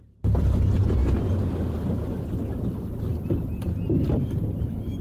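Boat under way at low speed: a steady low motor rumble with wind and water noise, cutting in abruptly about half a second in after near silence, with a few short knocks against the hull.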